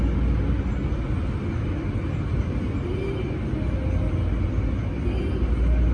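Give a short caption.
Steady low rumbling background noise, as of an outdoor recording, with no clear individual events.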